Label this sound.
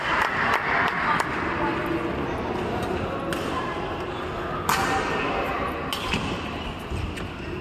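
badminton rally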